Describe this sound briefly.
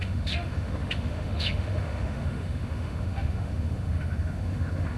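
Birds calling.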